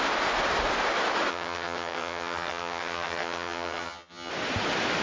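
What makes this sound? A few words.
stream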